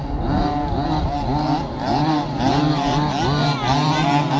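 Several 1/5-scale petrol RC trucks' small two-stroke engines revving at once, each pitch rising and falling over and over as the trucks accelerate and brake round the track.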